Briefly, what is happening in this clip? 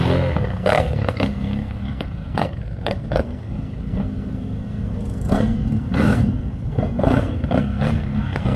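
Quad bike (ATV) engine revving in bursts, its pitch climbing and dropping again and again, with scattered sharp knocks and clatters.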